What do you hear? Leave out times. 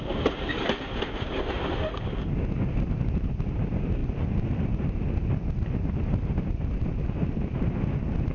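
Passenger train carriage running along the line, heard from an open window: a steady rumble of wheels on rails.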